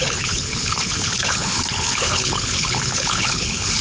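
Hands sloshing and splashing in the shallow muddy water of a flooded rice nursery as seedlings are pulled up by the roots, a run of small irregular splashes.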